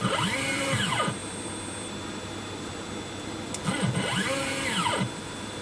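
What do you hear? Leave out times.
Stepper-driven X axis of a small CNC mill making two short rapid moves, 5 mm out and 5 mm back, in a repeatability test.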